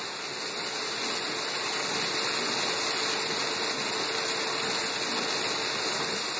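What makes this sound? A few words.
rain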